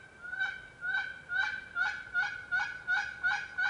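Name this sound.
turkey call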